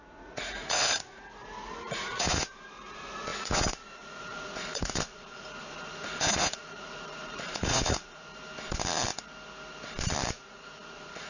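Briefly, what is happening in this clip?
MIG welder, turned down for thin 18-gauge sheet, laying a string of short tack welds on a steel motorcycle headlight bucket.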